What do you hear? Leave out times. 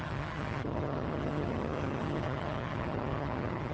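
Trams and cars passing on a city street: steady tyre and engine noise with a deep rumble.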